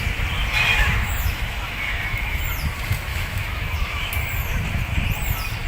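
Outdoor forest ambience: a steady low rumble on the microphone, with a faint high chirp that rises and falls, repeated about once a second.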